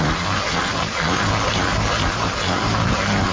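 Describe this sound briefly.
Heavy rain and gusting wind hitting the microphone.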